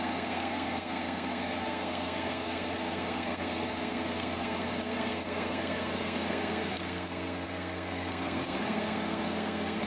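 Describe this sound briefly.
Kubota combine harvester's diesel engine running steadily while its unloading auger discharges grain into sacks. The engine note shifts in pitch a few times.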